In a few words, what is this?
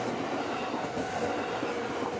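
level crossing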